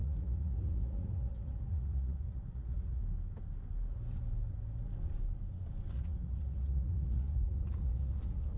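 Car engine running and road rumble heard from inside the cabin while driving: a steady low drone.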